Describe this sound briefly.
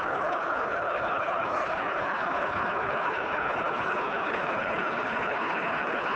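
Onboard sound systems of a pair of HO scale Broadway Limited Imports GE AC6000CW model locomotives playing the running sound of their sixteen-cylinder turbo diesels through small speakers: a steady engine drone with little bass.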